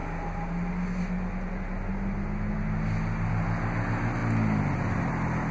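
Jeep Wrangler's 3.6-litre Pentastar V6 idling steadily, heard inside the cabin with a steady hiss of air over it. The engine note wavers briefly about four and a half seconds in.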